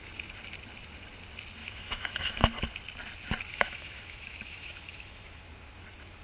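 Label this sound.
bicycle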